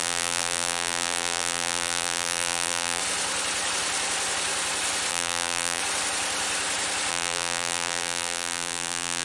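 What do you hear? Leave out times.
Band sawmill running: the bandsaw blade cuts through a large agathis (damar) log over the steady drone of the mill's drive.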